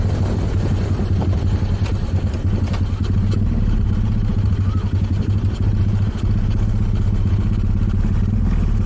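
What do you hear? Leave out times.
Small motorcycle engine and exhaust heard from the rider's seat while riding.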